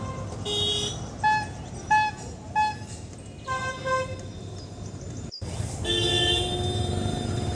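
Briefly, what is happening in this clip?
Road traffic with a steady rumble and car horns honking.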